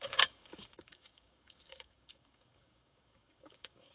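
Close-up chewing and wet mouth clicks of someone eating a spoonful of berry fruit bowl, loudest in a quick cluster of clicks just after the start, then scattered small clicks with a quiet stretch in between.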